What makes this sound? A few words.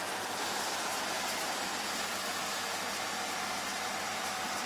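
combine harvester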